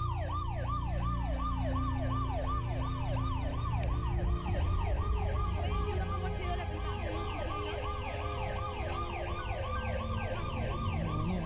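Emergency vehicle siren sounding in a fast yelp, rising and falling about four times a second, with a second siren overlapping it from about four and a half seconds in, over a low rumble.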